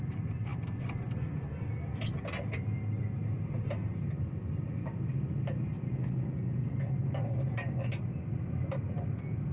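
Scattered light clicks and knocks as tools and the car's underbody panel are handled during work under the car, over a steady low hum.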